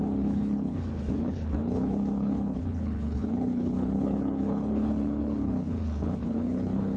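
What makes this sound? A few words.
ATV engine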